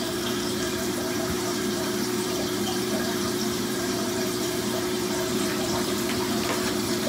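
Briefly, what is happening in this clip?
Aquarium filter running: a steady trickle and splash of water over a low steady pump hum.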